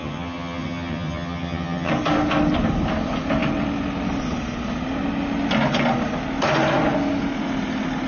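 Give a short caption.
JCB 3CX backhoe loader's diesel engine idling steadily, its note dipping and rising a little as the backhoe arm's hydraulics work.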